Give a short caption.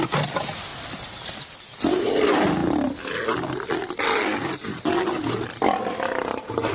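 Lions snarling and growling in a fight.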